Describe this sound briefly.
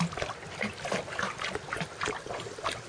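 Pool water splashing and sloshing in quick, irregular splashes as a five-week-old Weimaraner puppy paddles.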